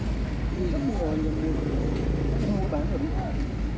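People talking in the background, with a couple of short stretches of voice, over a steady low rumble.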